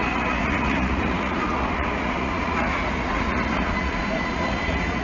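Sydney Light Rail Alstom Citadis tram rolling slowly past close by along the platform: a steady rumble of wheels and running gear with a faint high whine.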